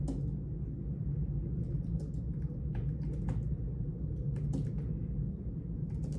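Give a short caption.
Typing on a computer keyboard: irregular runs of keystroke clicks with short pauses, over a steady low hum.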